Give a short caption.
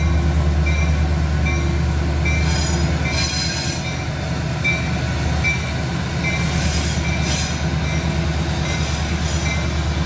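Norfolk Southern freight train passing a grade crossing. The diesel engines of its EMD SD60M and SD60 locomotives rumble loudly past, with a steady ringing, likely the crossing bell.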